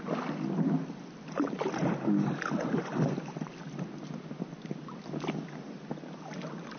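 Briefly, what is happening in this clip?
Rowboat on a river.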